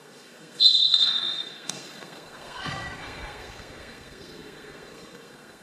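Referee's whistle, one short steady blast about half a second in, restarting the wrestlers from the referee's position on the mat. It is followed by a thud and a voice in the gym.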